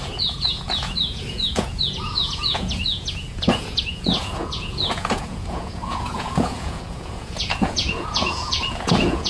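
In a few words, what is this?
bird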